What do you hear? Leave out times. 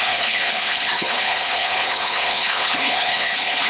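Large sawmill band saw running and cutting timber: a steady, high-pitched hiss with a constant tone under it, broken by a few short knocks.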